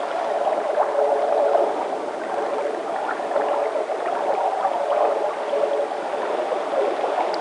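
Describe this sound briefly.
Small creek gurgling steadily, swelling briefly a couple of times.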